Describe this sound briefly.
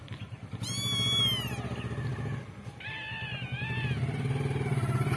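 A kitten meowing several times.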